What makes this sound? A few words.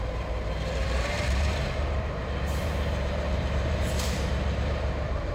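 diesel locomotive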